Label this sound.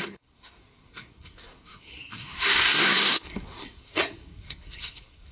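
power drill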